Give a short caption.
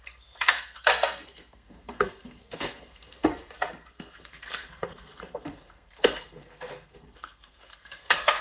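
Packing tape pulled off a handheld tape dispenser and cut, with small cardboard boxes being handled and taped shut: a string of short, sharp noises at irregular intervals.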